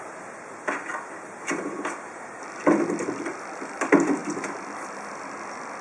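Blue plastic watering can knocked and rattled by a cat's paw: about six irregular hollow knocks, the loudest about three and four seconds in.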